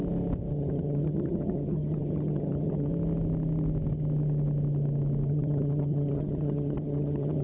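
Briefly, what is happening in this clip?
SLP Firehawk's LS1 V8 heard from inside the cabin.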